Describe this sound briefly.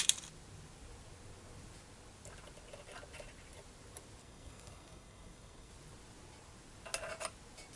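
Small metal parts and a hex key clicking and clinking against the aluminium block and crankshaft of a miniature four-cylinder engine model during assembly. The clinks come in scattered clusters.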